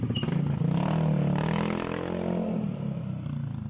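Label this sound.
scooter exhaust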